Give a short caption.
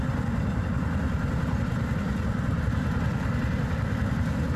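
An engine running steadily.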